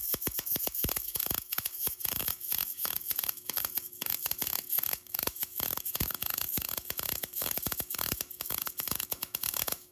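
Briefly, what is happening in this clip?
MIG welding arc crackling as a bead is laid on a steel motorcycle frame mount.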